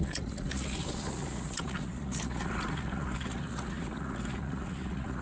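Small outboard motor idling steadily, with wind on the microphone. A few sharp clicks and a low knock near the start come from the spinning reel and rod being handled.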